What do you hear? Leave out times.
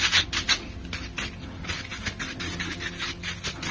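Quick strokes of a bristle brush scrubbing over a small plastic drill part, cleaning it.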